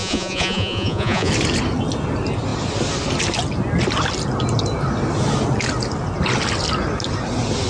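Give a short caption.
Oars of a small wooden rowboat pulling through the water.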